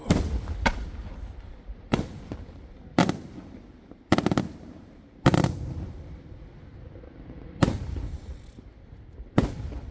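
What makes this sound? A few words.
fireworks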